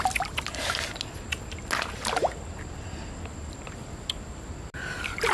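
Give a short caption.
Hands splashing and sloshing in shallow stream water, in irregular bursts with quieter gaps between.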